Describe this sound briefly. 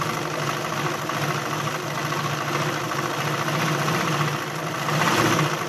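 Black domestic sewing machine running, stitching a cross-cut piping strip about a quarter inch in from its fold.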